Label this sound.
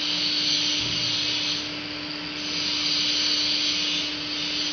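hammer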